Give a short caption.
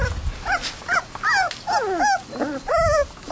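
Australian kelpie puppies whining and yipping over and over, short high calls that rise and fall, several puppies overlapping.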